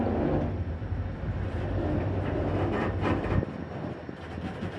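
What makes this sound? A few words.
freight train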